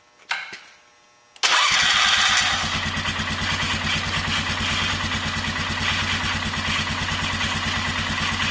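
2000 Polaris Sportsman 500's freshly replaced electric starter cranking the single-cylinder four-stroke engine, which starts about a second in and settles into a steady, even idle. The cranking sounds as if something is hanging up, which the owner puts down to a little rust in the long-unused starter.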